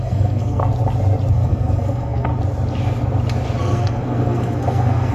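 Pot of green pea and potato curry boiling on the stove, with small scattered pops over a steady low hum.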